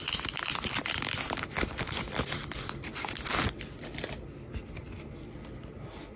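Foil wrapper of a Pokémon Celebrations booster pack crinkling and tearing as it is ripped open by hand, dense and sharp for about four seconds. Then it fades to faint rustles as the cards are pulled out and handled.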